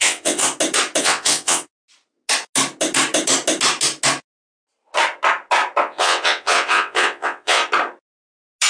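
Small metal magnetic balls clicking as they snap together while being pressed into place: quick runs of sharp clicks, about six a second, broken by short pauses.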